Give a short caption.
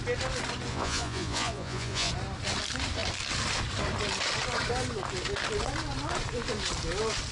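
Indistinct background voices talking, with scattered short scuffs and clicks over them.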